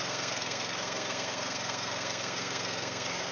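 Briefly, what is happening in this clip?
Brand-new Predator 212cc single-cylinder overhead-valve engine on a snowblower, pulled with its recoil starter on a cold first start with the choke on.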